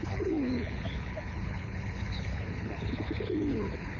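Pigeon cooing twice, once about half a second in and again near the end, each coo a low call falling in pitch.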